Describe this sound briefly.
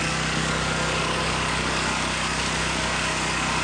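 Black Max 10 hp portable generator's engine running steadily on wood gas from a gasifier while carrying a full load, mixed with the steady whine of the upright vacuum cleaners it is powering.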